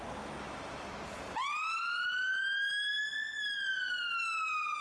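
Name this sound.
siren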